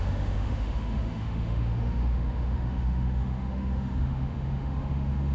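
Car cabin noise while driving: a steady low engine and road rumble.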